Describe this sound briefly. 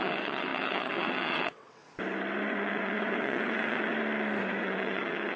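Recorded John Deere tractor engines played back from a tape recorder.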